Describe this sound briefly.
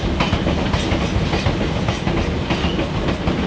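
A diesel-hauled train rolling along jointed track, its wheels clicking and clacking over the rail joints over a steady low engine drone.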